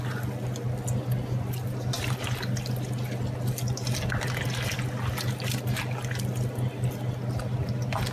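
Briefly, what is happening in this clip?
Hands squeezing and mixing milk-soaked bread stuffing in a stainless steel bowl: irregular wet squelching and squishing with small clicks. A steady low hum runs underneath.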